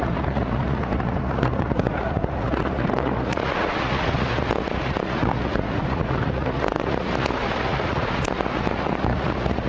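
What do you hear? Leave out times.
Large professional fireworks display.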